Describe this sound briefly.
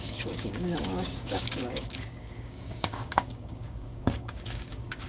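A pot of rice and red peas in coconut milk bubbling on the stove, with irregular small pops and crackles.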